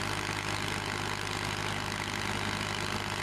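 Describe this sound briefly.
Komatsu PC210 hydraulic excavator's diesel engine running at a steady speed, together with a soil screening plant and its conveyor running continuously as soil is screened.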